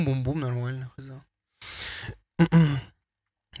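A man's voice making wordless sounds: a drawn-out voiced sound at first, then a breathy sigh about two seconds in and a short voiced grunt after it.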